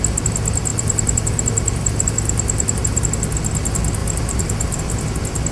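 Insects chirping in a fast, even pulse train, about nine high chirps a second, fading slightly toward the end, over a low steady hum.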